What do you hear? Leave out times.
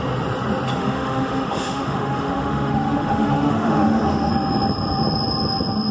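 An NJ Transit push-pull train of multilevel coaches rolls past at speed, with steady rumbling and clattering of wheels on rail that grows louder as its ALP-46A electric locomotive at the rear draws near.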